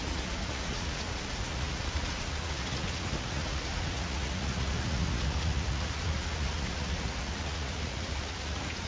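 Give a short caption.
Steady heavy rain.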